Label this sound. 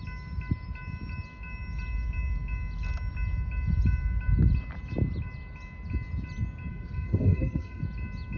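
crossing bell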